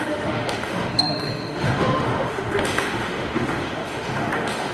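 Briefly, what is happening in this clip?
Table tennis balls clicking off bats and the table in rallies.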